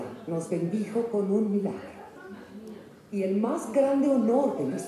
Plaça de Gran Canaria, Bolulla, Alicante, Espagne - Bolulla - Espagne - Cinéma en plein air
Bolulla - Province d'Alicante - Espagne
Cinéma en plein air
Ambiance 1
ZOOM F3 + AKG 451B
Alacant / Alicante, Comunitat Valenciana, España, 15 July 2022, 21:45